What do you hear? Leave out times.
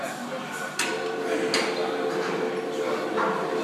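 Gym room ambience: indistinct voices over a steady hum.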